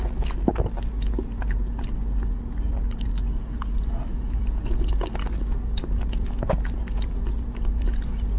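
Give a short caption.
Close-miked eating of cream cake with a metal spoon: scattered small clicks of the spoon and mouth sounds of biting and chewing, over a steady low hum.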